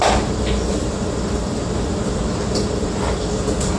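Handheld manual can opener cutting around a can: a sharp click about a quarter-second in as it bites the lid, then a few faint ticks as the key is turned.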